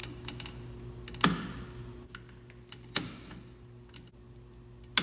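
Hand wire cutters snipping through the three-phase motor's black supply wires: three sharp snaps about two seconds apart, with small clicks of the tool between them, over a low steady hum.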